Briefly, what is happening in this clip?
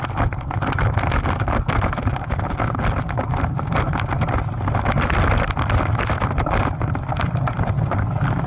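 A bicycle riding over a rough dirt single-track trail: the tyres rumble steadily over the ground, the bike and camera mount rattle with constant small clicks, and wind buffets the microphone.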